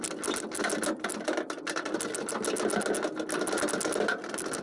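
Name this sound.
wrench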